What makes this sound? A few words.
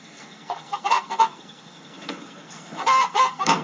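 chicken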